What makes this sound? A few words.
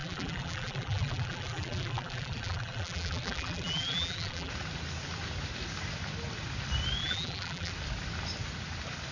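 flamingo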